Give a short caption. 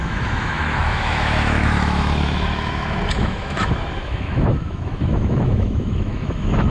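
Wind rushing over the microphone of a moving rider's camera, with steady low road rumble.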